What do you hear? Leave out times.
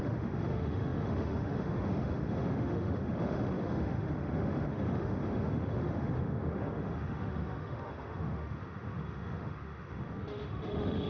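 Steady road and engine noise with wind rumble from a petrol vehicle on the move.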